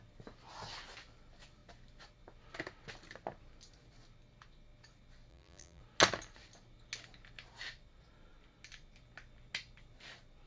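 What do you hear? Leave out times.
Scattered light clicks and metallic clinks of small parts and tools being handled.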